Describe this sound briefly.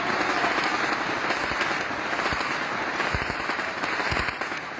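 Sustained automatic gunfire, many shots fired in rapid strings from several weapons at once.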